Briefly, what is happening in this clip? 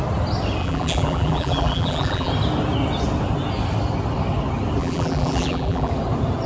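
Steady low outdoor rumble, with faint bird chirps now and then.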